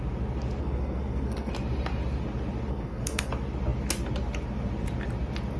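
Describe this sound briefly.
A few short sharp clicks and taps of a plastic water bottle being handled and set down after a drink.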